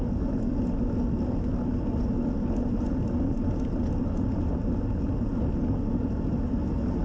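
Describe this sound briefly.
Steady, loud wind rush on the microphone of a camera mounted on a road bike riding at about 14 mph, mixed with rolling road noise.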